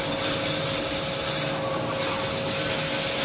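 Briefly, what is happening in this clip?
Scattered machine knocks and clatter.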